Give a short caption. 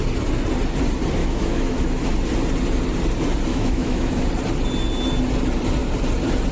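Corn harvester running steadily while it cuts standing corn, heard from inside its cab as a loud, even machine noise.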